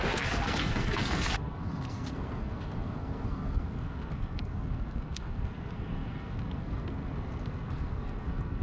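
Kayak paddle strokes splashing in choppy water, with wind on the microphone; this stops abruptly about one and a half seconds in. After that comes a steady low wind rumble on the microphone with a couple of faint clicks.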